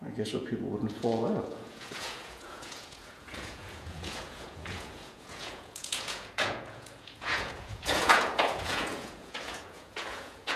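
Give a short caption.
Footsteps and scuffs of someone walking on gritty concrete floors and stone stairs, irregular.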